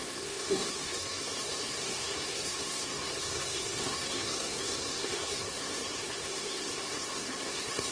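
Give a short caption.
Masala frying in oil in a metal pot, a steady sizzle with a faint steady hum underneath.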